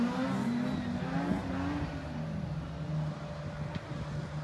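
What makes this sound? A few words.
car engine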